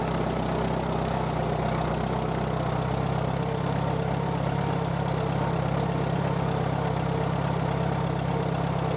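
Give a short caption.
Allis-Chalmers B tractor's four-cylinder engine running steadily as the tractor is driven.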